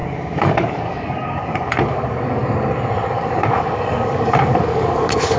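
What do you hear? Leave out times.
An engine running close by.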